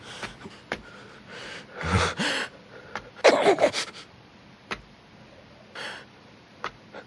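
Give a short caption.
A man's strained gasps and heavy breaths, in short bursts spread out with pauses, with a few faint clicks in between.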